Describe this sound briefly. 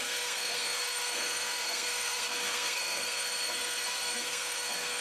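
Kress spindle motor on a DIY CNC machine running steadily at high speed, a constant high whine, while it drills hole after hole in a printed circuit board.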